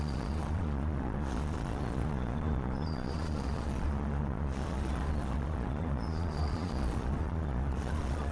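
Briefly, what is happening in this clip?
Steady low rumble of city traffic, even and unbroken, with no distinct events standing out.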